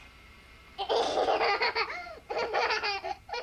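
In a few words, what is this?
child laughter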